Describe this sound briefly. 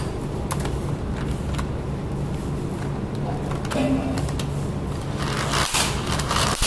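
Cordless electric screwdriver spinning out the engine's clutch cover bolts, one bolt after another.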